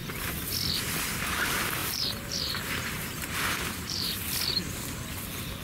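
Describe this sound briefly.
Rustling of a pop-up gazebo's canopy cover being handled and pulled over its folding metal frame, in irregular swishes, with small birds chirping now and then.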